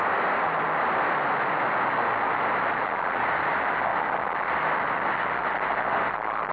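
Onboard sound of a folkrace car on the move: a steady rush of wind and road noise with a faint low engine note underneath.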